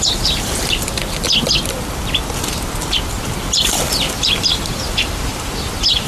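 Small garden birds chirping: many short, high chirps scattered throughout, over low background noise.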